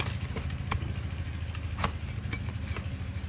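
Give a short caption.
A flat steel hoof blade pares and shaves a donkey's hoof on a wooden block, giving scattered sharp cuts and knocks. Under it runs a steady low rumble like a running motor.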